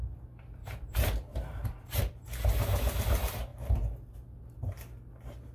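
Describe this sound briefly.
Cordless drill boring a hole through a door.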